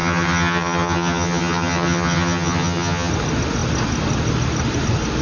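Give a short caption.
Street traffic.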